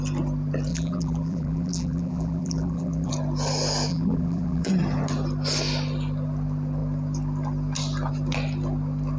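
Close-up eating sounds of a person eating pakhala, rice soaked in water, with her hand: wet rice being mixed, a loud mouthful about four and a half seconds in, then scattered small smacking clicks of chewing. A steady low hum runs underneath.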